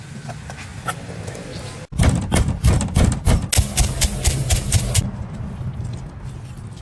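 Wooden pestle pounding in a wooden mortar, a run of regular thuds about four a second for about three seconds. Before it come faint taps of a knife cutting fish on a wooden board.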